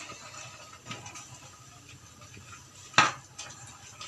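Steel spoon stirring noodles in a non-stick kadhai: soft, scattered scraping and ticks, with one sharp clink of metal on the pan about three seconds in.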